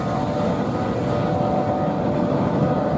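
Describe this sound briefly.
CSX freight train rolling past at close range, its cars running over the rails with steady clickety-clack and high-pitched wheel squeal coming and going.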